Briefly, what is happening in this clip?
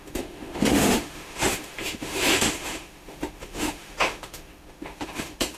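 A cardboard parcel being opened and its packing handled: irregular rustles and scrapes with a few knocks.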